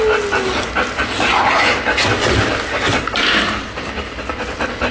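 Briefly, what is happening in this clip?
Cardboard and bubble-wrap packaging being handled and torn open, with three sharp knocks.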